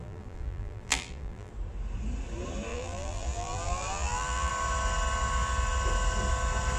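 Homemade tool post grinder on a mini lathe, driven by a small 24-volt DC motor, clicks on about half a second in. Its whine then rises in pitch over a couple of seconds as it spins up, and holds steady at speed.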